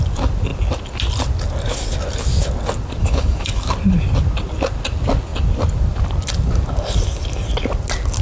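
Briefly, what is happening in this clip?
Close-miked eating: bites into crisp fresh lettuce and steady chewing.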